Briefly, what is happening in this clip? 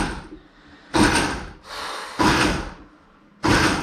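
Countertop blender running a pulsed ice-crushing cycle, with ice cubes being smashed by the blades.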